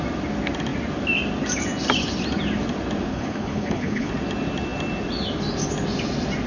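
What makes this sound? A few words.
birds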